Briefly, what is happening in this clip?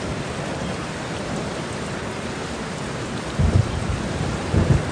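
Heavy rain falling steadily, with thunder rumbling low several times.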